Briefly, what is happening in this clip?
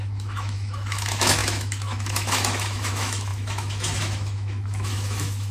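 Foil-lined crisp packets crinkling and crackling as they are handled, with a steady low hum underneath.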